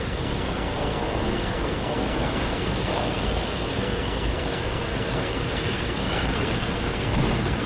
Gyumri, Arménie - Gyumri railway station
Into the Gyumri station, rain falling. A train is coming from Erevan and is going to Batumi (Georgia) and after, the Gyumri-Erevan train is leaving. Into the Gyumri station, announcements are loud, and the time is very-very long ! Everything is slow. It's a forbidden sound. The station master went 4 times to see me and was aggressive. At the end, I had to leave.
Gyumri, Armenia, 9 September 2018